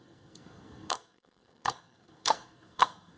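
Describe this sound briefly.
Hand-kneaded slime being stretched, folded and pressed, giving many sharp pops and clicking snaps in irregular runs with short pauses between them.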